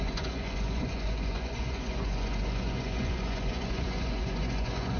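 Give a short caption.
Steady rushing of a brazing torch flame held on a copper refrigerant line joint.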